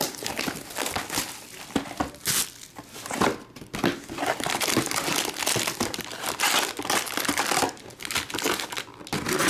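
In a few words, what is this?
plastic wrapper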